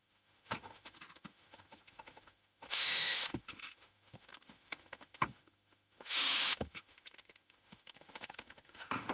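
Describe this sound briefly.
Cordless drill/driver running in four bursts, driving screws to fix a plywood baffle inside a plastic bucket.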